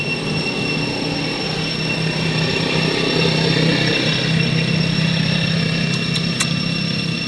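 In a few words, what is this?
engine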